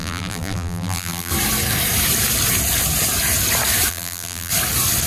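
Garden hose spray nozzle spraying water into a soapy dog's wet coat, rinsing out the shampoo. The hiss of the spray sets in about a second in and then runs steadily.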